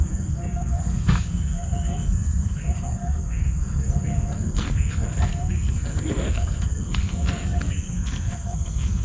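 Outdoor ambience: a steady high insect drone and a short call repeating about once a second, over a low rumble, with a few sharp knocks.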